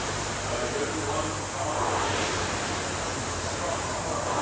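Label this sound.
rowing machine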